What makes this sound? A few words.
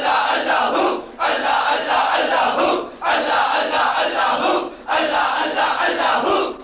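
group chanting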